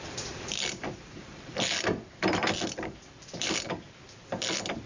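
Hand ratchet clicking in short bursts, about one a second, as it is swung back and forth to run a freshly oiled axle nut down onto a new rear axle stub. The nut is only snugged, not torqued.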